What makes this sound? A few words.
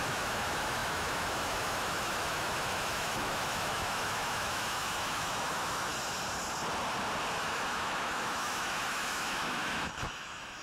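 rocket motor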